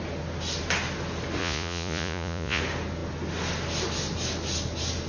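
Hand-held trigger spray bottle misting water onto a silkscreen, in quick short hissing squirts about three a second, with a couple of light knocks earlier on. The water is wetting retarder-thinned acrylic paint on the screen so that it runs.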